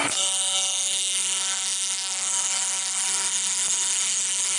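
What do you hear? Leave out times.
AC TIG welding arc on 5000-series aluminum, buzzing steadily and loudly as it welds. The buzz breaks off briefly a few times.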